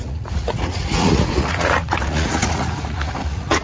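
Rustling and scraping of a tent trailer's vinyl-and-canvas cover being handled, with a few short, sharp knocks in the second half.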